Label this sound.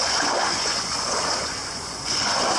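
waves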